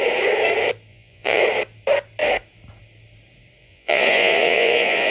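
Loud, harsh hiss from an old videotape soundtrack. It cuts out about half a second in, comes back as a few short bursts, then returns in full about three and a half seconds in.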